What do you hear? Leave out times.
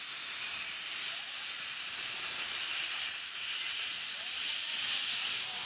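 1875 Baldwin 4-4-0 steam locomotive's whistle blowing two loud blasts.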